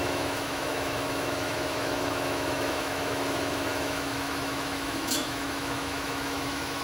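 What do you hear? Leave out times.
Bridgeport milling machine running on its variable-frequency-drive motor.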